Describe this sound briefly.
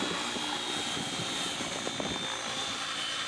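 A large radio-controlled helicopter spooling up.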